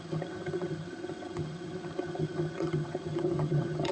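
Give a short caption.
Scattered small clicks and ticks of the exposed gears and mechanism parts of a Hasselblad 2000FC camera being turned and handled by hand while the gear timing and alignment are tested.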